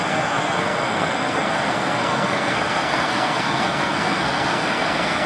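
Handheld gas torch burning with a steady hiss while it heats a gel-filled heat-shrink wire connector to shrink it.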